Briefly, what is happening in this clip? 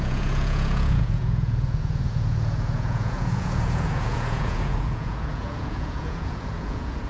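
Car driving on a wet road: a steady low rumble of engine and tyres.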